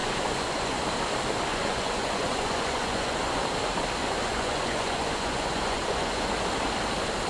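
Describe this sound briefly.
River water rushing steadily past, a constant even hiss of flowing current.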